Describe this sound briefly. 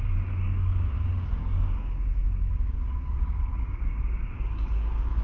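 Steady low background rumble with a fainter hiss above it, unbroken throughout.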